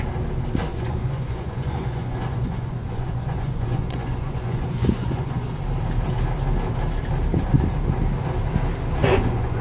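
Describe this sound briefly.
Steady low rumble inside a moving Maokong Gondola cabin as it runs along its cable, with a few faint knocks.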